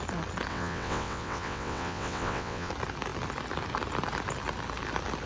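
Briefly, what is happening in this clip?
Heavy rain falling on floodwater and a wet asphalt road: a steady hiss dotted with many small ticks of drops.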